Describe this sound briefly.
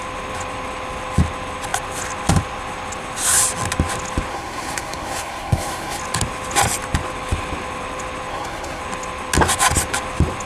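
Scattered clicks and knocks at irregular intervals.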